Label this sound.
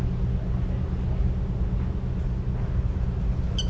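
duck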